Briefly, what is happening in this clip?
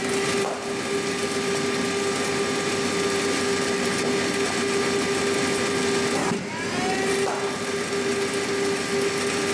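Cricket bowling machine's electric motor running steadily with a strong hum.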